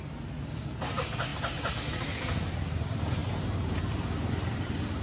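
Steady low mechanical rumble, like a motor or vehicle running, growing a little louder partway through. About half a second in there is a brief burst of crisp rustling, lasting a second and a half.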